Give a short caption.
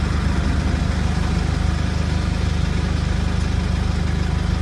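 Steady low hum of a car's engine and road noise, heard from inside the cabin.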